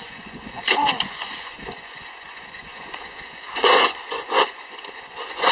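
Snow shovel blade striking the ice twice, each sharp hit ringing on with a tone that falls away, then scraping and pushing snow in three short strokes.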